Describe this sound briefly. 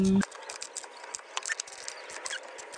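Socket ratchet clicking in quick runs of sharp clicks as it tightens the 14 mm nuts on the coilover's top-mount studs.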